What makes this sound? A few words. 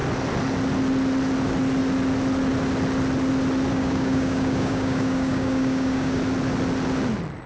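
model airplane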